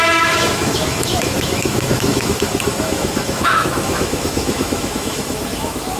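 A horn sounds for about a second at the start. A rhythmic rumble follows, fading over several seconds, with scattered sharp clicks and a short burst about three and a half seconds in.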